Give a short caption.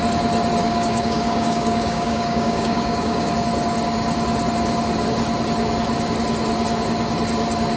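CNC lathe running, spindle turning the workpiece in the chuck while coolant sprays onto it: a steady machine hum with a higher whine over the hiss of the coolant.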